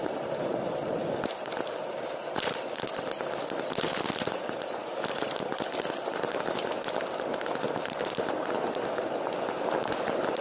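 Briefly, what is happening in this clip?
Road bike rolling downhill on asphalt: steady tyre noise with frequent sharp clicks and rattles from the bike over bumps in the road.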